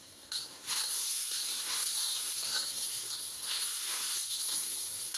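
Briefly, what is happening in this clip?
Minced meat cooking in a little water in a wok over a gas flame.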